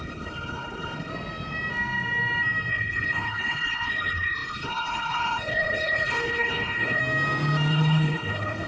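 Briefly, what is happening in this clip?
Police car sirens sounding a two-tone wail that alternates between two notes, over engine and traffic noise.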